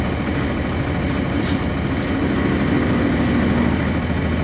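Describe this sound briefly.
Cummins ISC diesel engine of a 1999 Nova Bus RTS transit bus running.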